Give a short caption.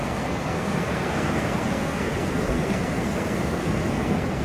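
Ocean surf: a steady, even rush of waves washing in.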